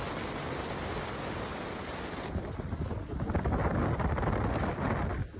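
Heavy rain and gusting wind of a tropical squall on a sailboat, with the wind buffeting the microphone in heavy rumbling gusts. It drops away suddenly near the end.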